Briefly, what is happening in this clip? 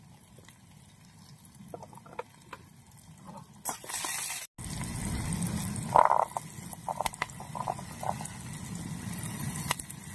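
Onions and spices sizzling in a metal pot on a portable gas stove, with a spatula clicking and scraping against the pot as they are stirred.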